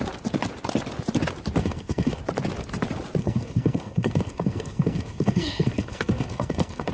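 Horse hooves clip-clopping in a quick, steady rhythm, about four strikes a second, a horse riding along.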